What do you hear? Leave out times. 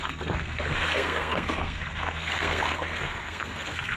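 Double-bladed kayak paddle dipping and splashing into the sea, stroke after stroke, with water sloshing along the kayak's hull.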